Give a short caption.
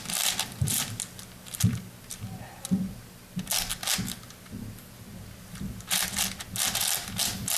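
Plastic 8x8 puzzle cube being turned by hand: quick runs of clicking layer turns.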